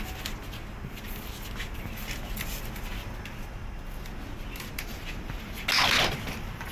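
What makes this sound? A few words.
plastic pipe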